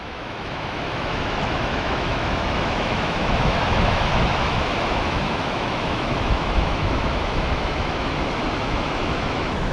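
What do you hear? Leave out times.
Mountain stream rushing and cascading over boulders.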